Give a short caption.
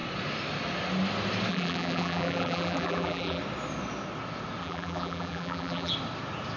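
Distant chorus of Brood II periodical cicadas, a steady drone in the background.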